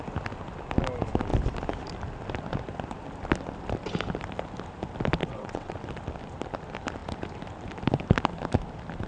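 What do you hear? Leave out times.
Burning pile of paper ballots crackling, with irregular sharp pops over a steady low hiss.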